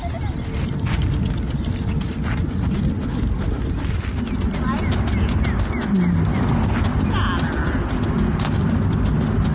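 A horse's hoofbeats on arena sand as it trots and canters, a run of soft repeated thuds.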